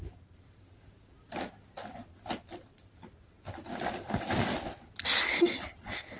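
Kittens scrambling in a nylon pop-up cat tunnel. A few short rustles come first, then a longer, louder stretch of crinkling rustle about three and a half seconds in.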